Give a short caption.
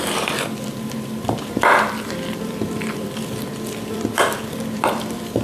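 A thick rye-flour sourdough mix being stirred by hand in a stainless steel bowl, with about four sharp clicks against the bowl.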